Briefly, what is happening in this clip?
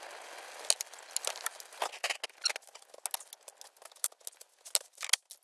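A small campfire of dry twigs being lit, crackling and snapping in many irregular clicks.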